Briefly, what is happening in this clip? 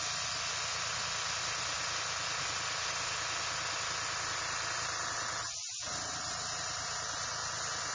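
Master airbrush gun blowing a steady stream of compressed air: a continuous hiss as air is blown over wet alcohol ink on paper to push and spread it.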